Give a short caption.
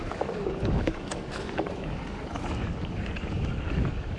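Mountain bike rolling along a dirt forest trail: tyre noise on the dirt with frequent small rattles and knocks from the bike, and wind rumbling on the microphone.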